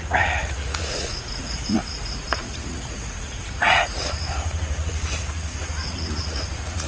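Night insects, crickets, chirping steadily in a fast high pulsing trill over a low hum. Two short, louder eating sounds come through, about half a second in and again about four seconds in.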